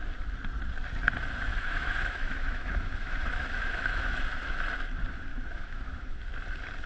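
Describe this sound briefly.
Steady rushing hiss of skis sliding over packed snow on a downhill run, with low wind buffeting on the microphone.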